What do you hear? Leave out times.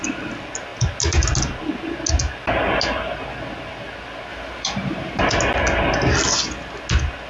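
Computer keyboard typing, faint, in short bursts of keystrokes with pauses between them.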